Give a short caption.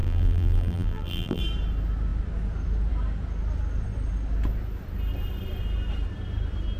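City street traffic: a steady, heavy engine rumble from vehicles close by, with passers-by talking in the background.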